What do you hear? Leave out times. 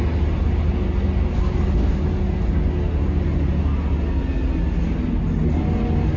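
Scania K230UB bus's rear-mounted Scania DC9 five-cylinder diesel running under way, heard from the back of the cabin: a loud, steady low rumble with engine tones that rise and fall as the bus changes speed, mixed with road noise.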